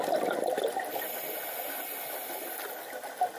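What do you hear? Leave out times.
Scuba diver breathing through a regulator underwater.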